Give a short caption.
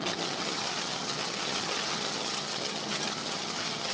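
Heavy rain pelting a car's windshield and roof at highway speed, with the hiss of tyres on a flooded road.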